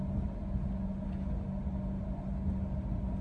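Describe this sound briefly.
Cabin noise of a Boeing 737-800 taxiing, its CFM56-7B engines at idle.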